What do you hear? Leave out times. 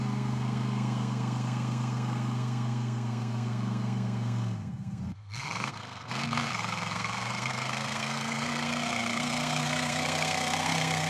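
Mud-bog pickup truck engines running, their pitch rising and falling as they work through the mud pit.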